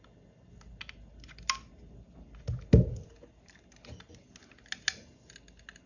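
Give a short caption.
RJ45 plugs being pushed into the ports of a Klein Tools Scout Pro 3 cable tester and its remote, with the plastic tester handled on a table.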